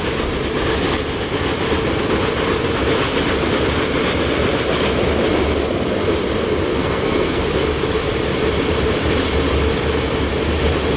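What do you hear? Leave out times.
Freight train of covered hopper cars rolling past at steady speed. Loud, continuous rumble of steel wheels on rail, with scattered sharp clicks as wheels cross rail joints.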